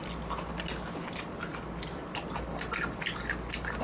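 A person chewing a mouthful of mulhoe, cold raw-fish soup, close to the microphone: a run of short, irregular mouth clicks.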